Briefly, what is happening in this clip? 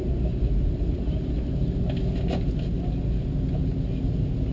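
Car engine idling steadily, a low rumble heard from inside the cockpit, with a few faint clicks.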